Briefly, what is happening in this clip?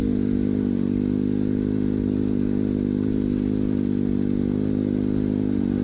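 Regulmoto Seven Medalist 150E pit bike's single-cylinder four-stroke engine running steadily while riding through snow.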